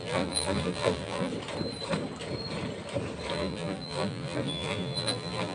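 A cow being milked by hand into a steel pail: rhythmic squirts of milk hitting the frothy milk in the bucket, about two or three a second.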